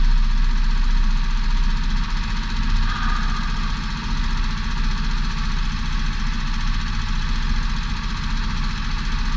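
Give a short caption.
Go-kart engines idling on the starting grid, heard from a helmet-mounted camera.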